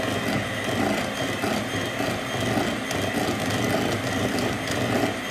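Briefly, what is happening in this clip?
Electric hand mixer whipping egg whites and sugar in a plastic bowl towards a thick foam.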